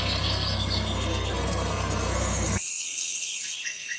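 A small engine running steadily at an even idle, cut off abruptly about three seconds in. After it, short bird chirps over a faint steady whine.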